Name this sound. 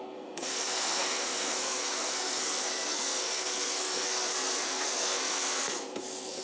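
plasma cutter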